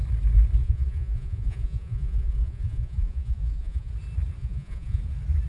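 Car cabin noise while driving: a steady low rumble of road and engine heard from inside the car.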